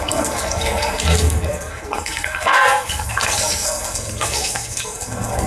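Water poured into a kadai of spiced bottle-gourd curry, then stirred in with a wooden spatula. A brief louder sound about two and a half seconds in.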